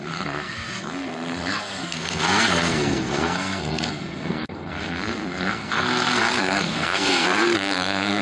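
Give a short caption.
MX2-class motocross bike engines revving hard, the pitch rising and falling with throttle and gear changes.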